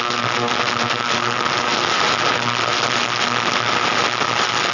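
A motor running steadily: a hum with a high whine held at one pitch throughout.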